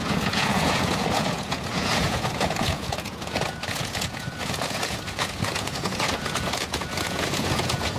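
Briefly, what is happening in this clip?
Excavator demolishing a wood-frame house: the diesel engine runs steadily under irregular cracks, splintering and clattering of wood framing and sheet metal as the bucket and thumb crush and lift the debris.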